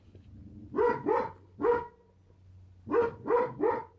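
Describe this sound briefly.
A dog barking over and over in bouts of three to six barks with short pauses between bouts.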